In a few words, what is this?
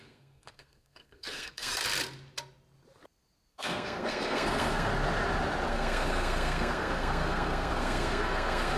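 dump truck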